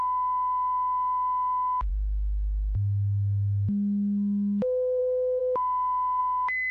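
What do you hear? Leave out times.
Broadcast audio line-up test tones.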